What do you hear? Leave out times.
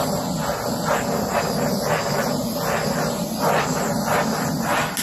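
Handheld butane torch burning with a steady hiss as its flame is passed over wet acrylic paint.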